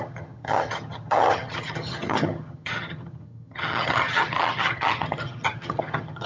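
Small scissors snipping through cardstock in a few short cuts, a pause about two and a half seconds in, then a quicker run of snips.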